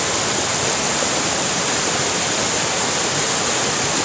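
Muddy floodwater from heavy rain rushing and churning over stones in a swollen stream, a steady, unbroken rush of water.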